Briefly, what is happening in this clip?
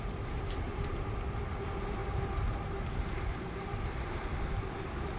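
Riding an e-bike on a paved trail: a steady rush of wind and tyre noise with a constant hum from the bike's electric hub motor.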